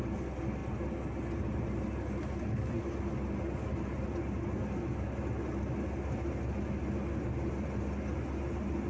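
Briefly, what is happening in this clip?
A car driving steadily at road speed, heard from inside the cabin: a continuous low rumble of engine and tyres on the road.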